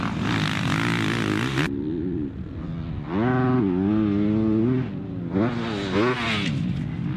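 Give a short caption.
Motocross bike engines revving hard, their pitch repeatedly climbing and dropping with throttle and gear changes.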